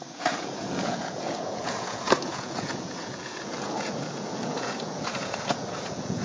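Skateboard wheels rolling over concrete, with a few sharp clacks; the loudest comes about two and a half seconds in.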